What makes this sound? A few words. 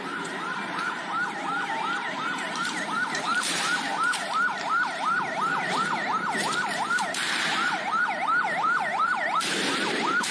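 siren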